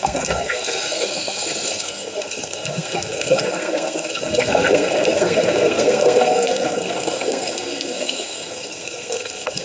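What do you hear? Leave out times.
Scuba diver breathing through a regulator underwater.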